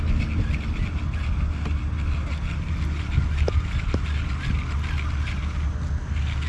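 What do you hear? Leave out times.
Baitcasting reel being cranked, its gears whirring with fine rapid ticks as a lipless crankbait is retrieved.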